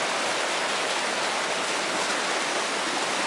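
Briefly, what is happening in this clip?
Mountain creek rushing over rocks: a steady, loud wash of flowing water.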